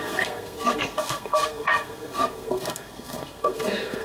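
Fried Labskaus mixture being scraped out of a frying pan into a steel pot of potatoes: irregular clinks, knocks and scrapes of a utensil against the pan and pot, with one sharper knock just before the middle.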